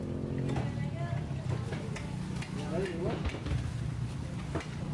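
A large curved knife slicing through a barracuda on a wooden chopping block: scratchy cutting with scattered sharp clicks as the blade meets bone and wood. A steady low engine hum runs underneath.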